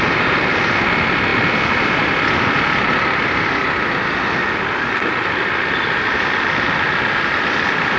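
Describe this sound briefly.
Motorcycle engine and road noise while riding, with a steady high whine.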